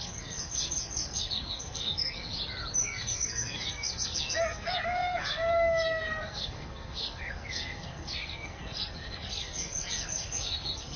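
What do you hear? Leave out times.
Small birds chirping and singing, with repeated quick runs of high falling notes over a steady low background hum.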